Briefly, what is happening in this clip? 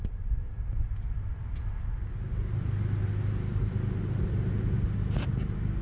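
A vehicle engine running steadily with a low rumble.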